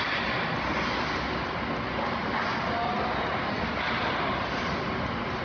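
Sounds of ice hockey play in a rink: a steady background noise, with a sharp crack of play on the ice about a third of half a second in and two lighter ones around two and a half and four seconds in.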